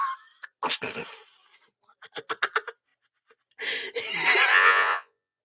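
A person laughing hard in high-pitched, wheezy bursts: a falling squeal at the start, a quick run of short breathy pulses about halfway, then a long, high, wavering squeal of laughter near the end.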